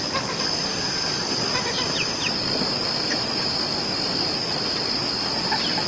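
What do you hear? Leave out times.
Outdoor nature ambience.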